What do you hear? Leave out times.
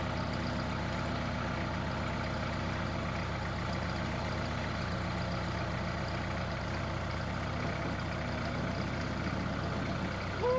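Tractor engine running steadily while its front-end loader holds a load.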